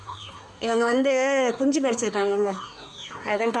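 Chickens calling: a long, wavering call about a second in, a shorter one after it, and another starting near the end.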